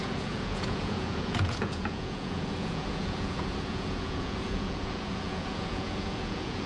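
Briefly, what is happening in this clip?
Automatic curry puff (karipap) making machine running with a steady mechanical hum from its motor and chain conveyor.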